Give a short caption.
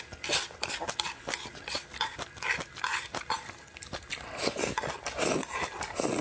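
Close-up eating sounds.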